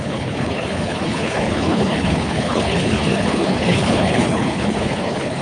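Stormy Black Sea surf breaking and washing over a pebble beach: a steady low rush that swells about two seconds in and eases near the end.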